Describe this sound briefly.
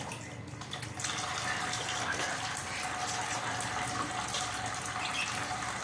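Water pouring steadily from above and splashing through a wire budgie cage, a continuous splashing hiss.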